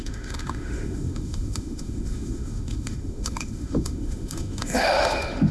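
Fishing pliers working a lure's treble hooks out of a threadfin salmon's mouth: scattered small metallic clicks and scrapes over a steady low wash of water, with a brief rasping sound about four and a half seconds in.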